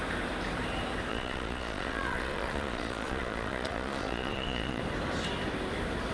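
Military truck's diesel engine running steadily with a low, even rumble.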